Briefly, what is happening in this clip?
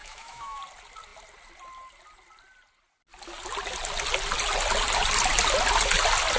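Steady rushing water, with birds chirping over it in short repeated calls and a rapid high-pitched pulsing trill.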